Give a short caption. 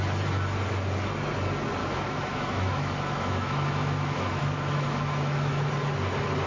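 Yamaha FZ1 Fazer's inline-four engine idling steadily.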